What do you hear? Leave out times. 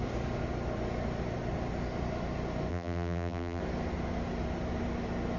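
A Kawasaki R142A subway train standing in the station with its doors open, humming steadily from its onboard equipment, with a few held low tones.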